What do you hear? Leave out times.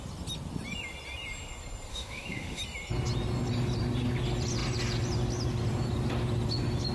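Small birds chirping and trilling over outdoor background noise.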